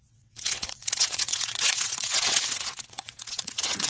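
A foil Yu-Gi-Oh booster pack wrapper being torn open and crinkled by hand. A dense, crackling rustle starts about half a second in and stops just before the end.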